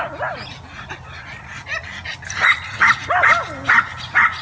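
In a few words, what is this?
dog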